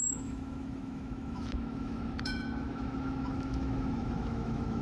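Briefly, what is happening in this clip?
B2-class tram running on street tracks, coming closer and passing, over a steady hum of road traffic.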